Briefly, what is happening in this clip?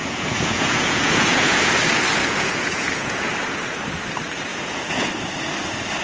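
Ocean surf breaking and washing against a rock jetty.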